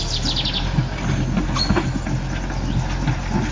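Backhoe loader's diesel engine running under load as its front bucket pushes and scrapes through dirt and stones, with irregular clanks and rattles of rock and metal over the engine.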